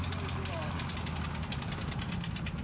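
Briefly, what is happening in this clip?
T-34/85 tank's V-2 V12 diesel engine running as the tank drives, a steady low note with a rapid, even clatter over it.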